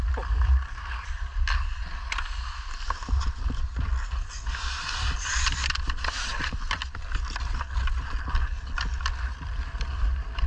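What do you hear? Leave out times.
Hockey skate blades scraping and carving on outdoor ice, with scattered clicks of sticks and puck, under a steady low rumble of wind on the microphone.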